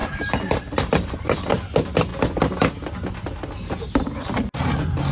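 Rapid, evenly spaced knocks, about four a second, from work on a dappu frame drum; they stop about three seconds in. Near the end a steady low hum starts after a sudden break.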